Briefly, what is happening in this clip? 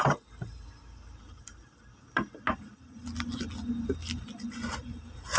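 A few sharp clicks and knocks.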